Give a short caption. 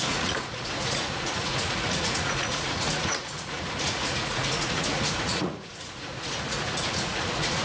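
Antique belt-driven lathe and overhead line shaft with flat leather belts running, a dense, even mechanical clatter.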